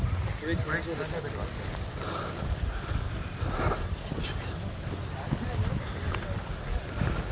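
Wind buffeting the microphone in a low, steady rumble, with faint voices in the background.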